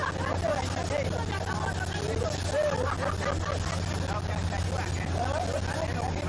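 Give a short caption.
A motorboat engine running steadily under a babble of many voices shouting and calling.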